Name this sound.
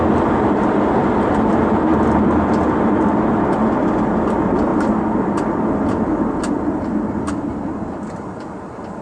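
car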